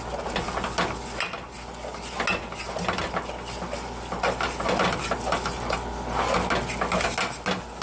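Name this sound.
spoon stirring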